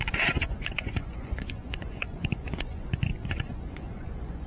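Handling noise on a RunCam Thumb Pro action camera, picked up by its own microphone: irregular small clicks and rubbing as fingers touch and move the camera body. The clicks come thickest in the first second or so, then thin out.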